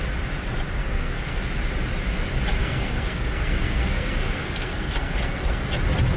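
A steady low rumble with a few faint, light clicks scattered through the second half, as a nut is run by hand onto a battery's negative terminal bolt.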